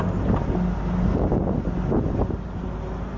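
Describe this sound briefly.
A 1994 Hitachi EX150 excavator's Isuzu diesel engine runs steadily while its hydraulics work the boom and bucket.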